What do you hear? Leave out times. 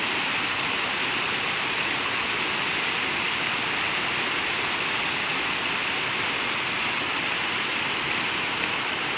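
Steady rush of a shallow forest stream running over rocks and small cascades.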